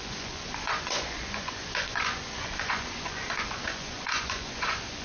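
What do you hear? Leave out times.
Scattered light clicks and taps of a small plastic toy being handled by a baby.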